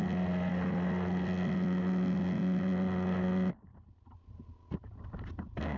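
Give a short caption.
Pressure washer running steadily, its turbo nozzle blasting water onto terracotta roof tiles.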